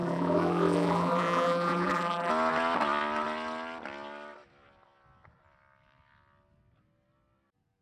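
Yamaha R1's crossplane inline-four, fitted with a full titanium Akrapovic Racing Line exhaust with no dB killer, accelerating hard, its note climbing steadily in pitch for about four seconds with a few sharp cracks. The sound drops off abruptly about four and a half seconds in and fades away into the distance, nearly silent near the end.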